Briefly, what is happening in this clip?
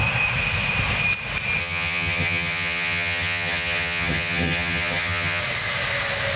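Stadler Flirt electric multiple unit running close by: a steady rush of wheels on rail with a motor whine that slowly falls in pitch.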